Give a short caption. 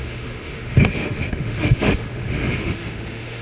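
Jet ski engine running at speed.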